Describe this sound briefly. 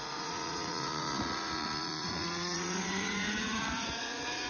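Gaui NX7 radio-controlled helicopter's nitro engine and rotor.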